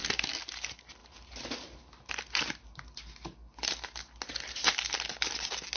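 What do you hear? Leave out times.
Foil wrapper of a Panini Mosaic football card pack crinkling and crackling in the hands as it is worked at to tear it open.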